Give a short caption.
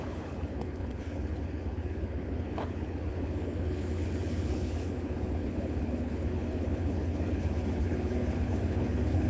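Diesel freight trains on a main line.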